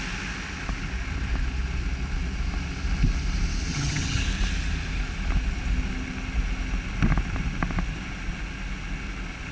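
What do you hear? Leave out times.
A vehicle driving through a flooded street, its tyres throwing up spray and rushing water, over a low rumble of wind buffeting the microphone.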